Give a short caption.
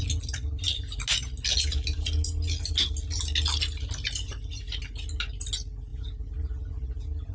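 Hands handling small unboxing contents: a thin clear plastic bag crinkling around a coiled USB cable, with light clicks and taps of plastic and cardboard on a table.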